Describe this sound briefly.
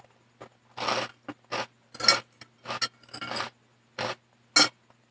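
Close-up eating sounds: chewing and mouth noises, with scrapes and small clicks of fingers and food on a plate, coming in scattered short bursts over a faint steady low hum.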